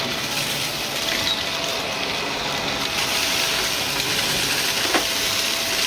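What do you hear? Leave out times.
Shark upright vacuum cleaner running steadily over carpet while the crunchy debris it picks up crackles and rattles up through the brushroll and hose.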